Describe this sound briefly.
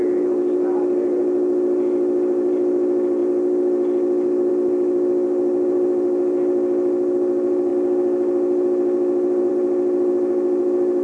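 Steady mechanical hum with several held tones, unchanging throughout: the running sound of an 8mm film projector during transfer of a silent home movie.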